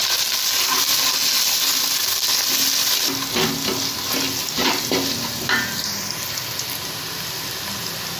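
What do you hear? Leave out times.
Ginger-garlic paste, onions and green chillies sizzling in hot ghee and oil, stirred with a wooden spatula in an aluminium pot.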